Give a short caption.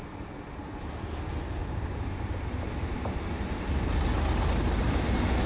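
A Class 37 diesel locomotive with its English Electric V12 engine passes with a ballast regulator coupled.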